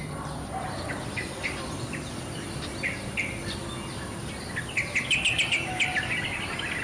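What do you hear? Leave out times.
Yellow-vented bulbul chirping and chattering in quick, bubbly phrases, coming in three long bouts with quieter gaps between them, over a steady high hiss.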